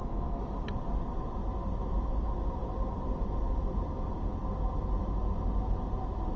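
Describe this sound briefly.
Steady low rumble of a car driving, heard from inside the cabin: engine and road noise with a faint steady hum. A few faint clicks sound now and then.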